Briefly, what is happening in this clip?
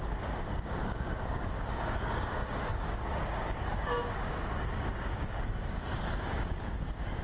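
Motorcycle riding through dense city traffic: engine and wind noise make a steady low rumble.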